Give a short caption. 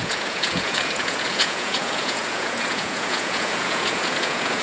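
Steady rush of small Mediterranean waves breaking on a sandy beach, mixed with wind noise on the microphone.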